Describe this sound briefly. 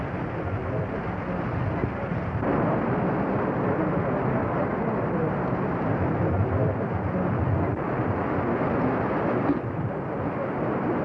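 Heavy downpour with wind: a loud, steady rushing noise that shifts a little in level now and then.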